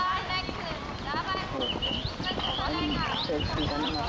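Hoofbeats of a ridden horse moving on grassy ground, coming close: a run of dull, irregular thuds.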